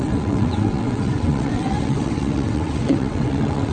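Steady street traffic din, with two sharp metallic clinks near the end from a steel ladle striking the rim of a large pot of broth.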